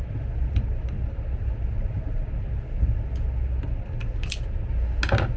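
Screwdriver prying a ball bearing off the gear shaft of an electric bed's linear actuator: scattered small metallic clicks and scrapes, with the loudest clatter a little past five seconds in.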